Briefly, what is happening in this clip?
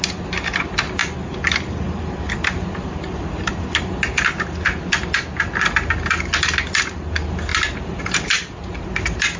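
Small diecast metal-and-plastic model cars handled in the hands: a steady run of light clicks and taps as the opening doors and parts are moved and the models are turned over.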